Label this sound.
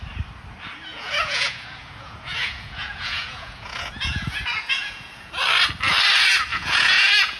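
macaw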